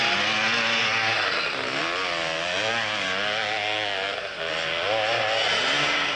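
Two-stroke enduro motorcycle engines revving hard, the engine note rising and falling again and again as the riders work through the terrain.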